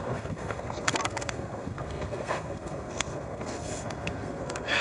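Steady rumble of a long freight train of autorack car-carrier wagons rolling past, with scattered sharp clicks and a brief louder sound near the end.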